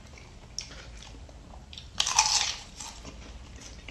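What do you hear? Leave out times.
A person biting and chewing crunchy food.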